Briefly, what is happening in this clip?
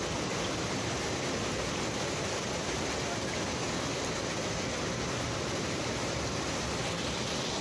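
Steady rush of river water pouring over a weir, an even continuous roar with no breaks.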